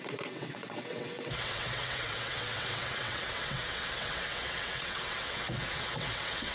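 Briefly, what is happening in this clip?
Eggplant and ground pork sizzling in an oiled nonstick frying pan.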